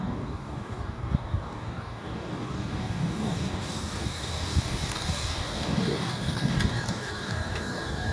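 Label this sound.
RC car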